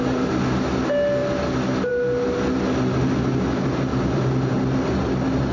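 Cabin drone of a DHC8-Q400's turboprop engines and propellers during taxi, steady and even. Over it a two-tone cabin chime sounds: the low note right at the start, then a full high-then-low chime about a second in.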